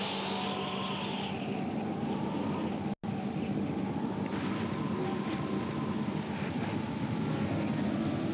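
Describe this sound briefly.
Eerie dramatic soundtrack: sustained low droning tones under a high, wavering whine that slides up and down again and again.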